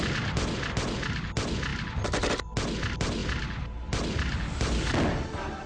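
Film-soundtrack gunfire: rifle and pistol shots in rapid succession, several a second, with a loud explosion near the end.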